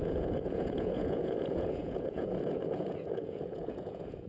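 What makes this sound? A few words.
skateboard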